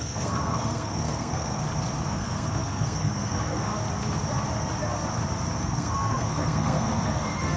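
Steady high-pitched chorus of late-summer insects, with a dense low rumble underneath.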